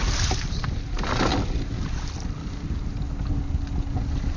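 Wind buffeting the microphone on an open boat, a steady low rumble, with water slapping against the hull and a brief louder rush of noise about a second in. A faint steady hum runs underneath.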